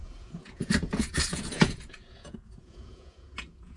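Metal parts of a key-cutting machine being handled: scattered clicks and clatter as the key carriage and clamp are moved, busiest about one to two seconds in.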